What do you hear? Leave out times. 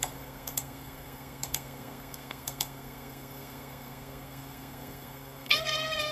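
Pairs of short, sharp computer clicks several times.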